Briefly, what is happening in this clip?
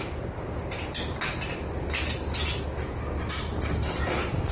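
Small plastic toy parts clicking and clattering as they are handled and fitted together.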